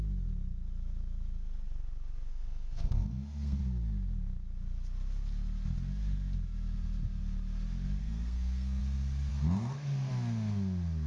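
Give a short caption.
2010 Honda Element SC's 2.4-litre K24 four-cylinder, heard at the tailpipe of its aftermarket Injen exhaust, idling and being free-revved.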